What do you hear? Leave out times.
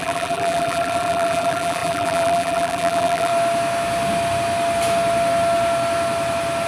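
A steady machine hum: one constant high tone held without change over an even low rumble, with a few faint clicks.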